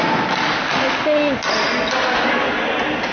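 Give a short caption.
Ball hockey play in an echoing gymnasium: repeated sharp clacks of sticks and the ball hitting the wooden floor and boards, sneakers squeaking on the floor, and players shouting.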